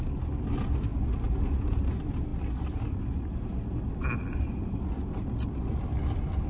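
Steady low engine and road rumble inside a moving vehicle's cabin.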